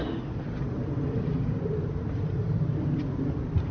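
A steady low rumble of outdoor background noise, with a few faint ticks in the second half.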